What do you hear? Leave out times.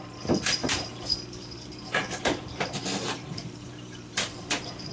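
Irregular light taps and clicks of cats batting and chasing a small toy across a tile kitchen floor, the toy knocking against hard surfaces, over a steady low hum.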